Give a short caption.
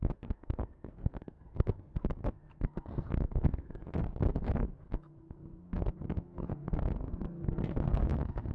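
Close-miked eating by hand, chewing and mouth noises, buried under a dense, irregular run of sharp crackling clicks that an on-screen note flags as an audio problem.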